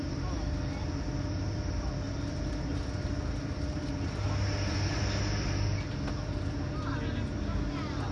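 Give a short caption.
Inside a diesel passenger train running at speed: a steady low engine hum over wheel-on-rail rumble.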